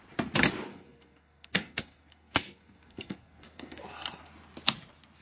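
Sharp clicks and knocks of the fasteners and metal skin of an AS350 B2 Squirrel helicopter's side cowling panel being released and handled. About half a second in there is a louder thunk, followed by half a dozen lighter clicks spread over the next few seconds.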